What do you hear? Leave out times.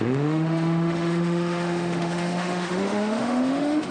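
Banger racing car engine revving hard.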